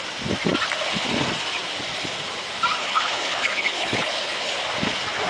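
Railway ballast-cleaning machine working on the track: a steady rushing, rattling din from the machine and its spoil conveyor, with irregular gusts of wind buffeting the microphone.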